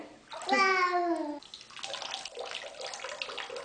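Bathwater in a filled tub splashing and running, an even watery wash with small irregular splashes through the second half.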